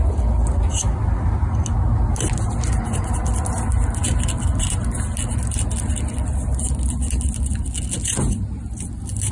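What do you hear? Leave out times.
Knife blade cutting and scraping through a bullhead's skin and flesh along its back, a run of short irregular clicks and scrapes over a steady low hum.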